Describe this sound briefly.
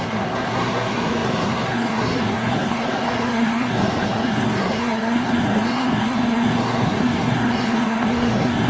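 Small metal lathe running steadily, its motor and spindle giving a constant hum, while a carbide tool turns a groove into the HP-85's tape-drive capstan to seat an O-ring.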